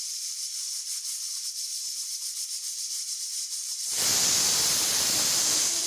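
A pot of dal (lentils) boiling, a steady high hiss of steam. About four seconds in it swells into a louder, fuller rush.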